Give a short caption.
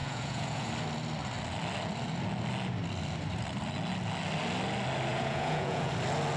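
Several demolition derby cars' engines running loud together, revving unevenly so that their overlapping pitches rise and fall.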